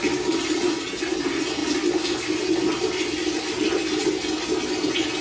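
Water running steadily from a tap or hose in a small tiled bathroom.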